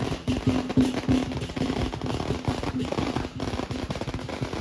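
Lion dance percussion: a large Chinese drum beaten in quick, repeated strokes with clashing cymbals, over a steady ringing tone.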